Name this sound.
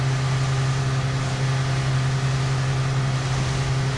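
boat motor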